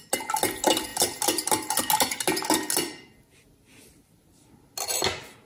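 A spoon stirring liquid in a glass, clinking rapidly against the sides for about three seconds, then one more clink near the end.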